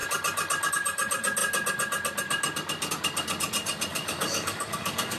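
Metal lathe turning an aluminium alloy wheel rim, the cutting tool scraping the spinning rim. It makes a rapid even pulse of about seven or eight a second with thin high ringing tones, easing a little in the second half.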